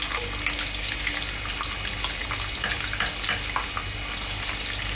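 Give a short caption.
Crumbed fish pieces shallow-frying in hot oil: a steady sizzle broken by many irregular sharp crackles and pops, as a slotted spoon ladles hot oil over their tops.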